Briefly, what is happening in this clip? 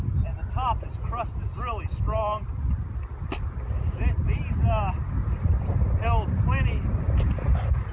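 Wind rumbling on the microphone, with a few sharp knocks as a shovel blade chops into crusted snow around a buried tent stake.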